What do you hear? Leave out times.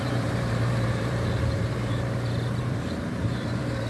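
Mahindra Yuvo 585 DI tractor's diesel engine running steadily under the load of a rotavator tilling wet paddy soil. The sound fades gradually as the tractor moves away.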